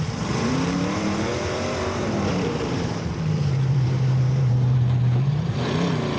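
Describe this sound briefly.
Demolition derby car engines revving hard up and down again and again, over a constant din of engine and tyre noise.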